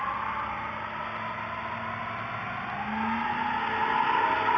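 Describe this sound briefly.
Motor vehicle engine accelerating hard.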